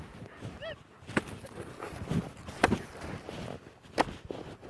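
Steel spade digging into firm stubble-field soil: crunching scrapes of the blade in the earth, with three sharp strikes about a second and a half apart.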